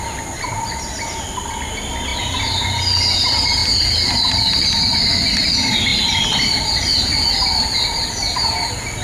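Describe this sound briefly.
Forest ambience: insects trilling steadily at several pitches, with small repeated bird chirps.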